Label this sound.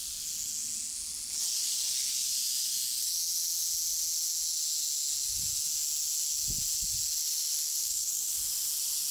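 rattlesnake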